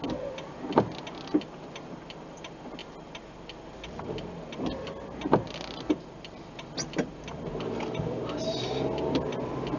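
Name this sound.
windscreen wiper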